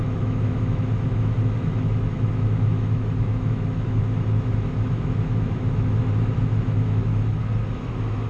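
John Deere 7800 tractor's diesel engine running steadily under load, heard from inside its cab, as it drives the grain cart's auger unloading corn. The drone eases off slightly near the end.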